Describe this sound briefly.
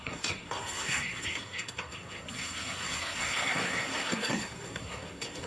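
Water poured from a stainless steel pot into a wok.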